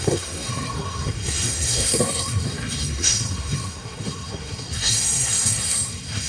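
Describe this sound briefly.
Double-stack container train's well cars rolling past: a steady rumble of steel wheels on the rails, with thin high-pitched wheel squeal coming and going.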